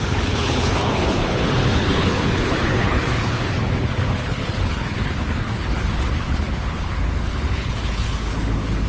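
Steady rushing noise of a swollen, flooded river, with wind rumbling on the microphone.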